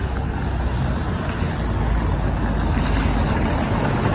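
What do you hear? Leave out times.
Outdoor rumble and hiss of wind buffeting the microphone, getting slowly louder.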